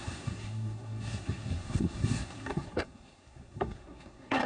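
Gear and dishes being handled and stowed in the open rear cargo area of a Jeep: a few soft ticks over a low steady hum, then scattered sharp knocks and clunks, the loudest cluster near the end.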